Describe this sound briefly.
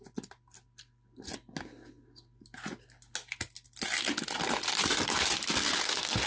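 Plastic shrink wrap being torn and crinkled off a cardboard card-deck box.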